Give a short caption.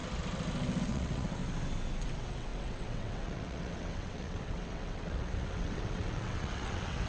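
Steady road-traffic noise heard from a moving bicycle.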